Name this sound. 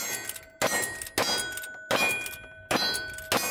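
rifle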